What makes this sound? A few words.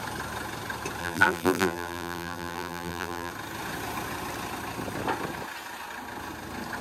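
crane engine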